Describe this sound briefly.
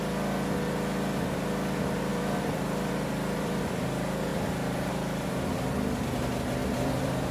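Tractor engine idling steadily at an even pitch, with no change in speed.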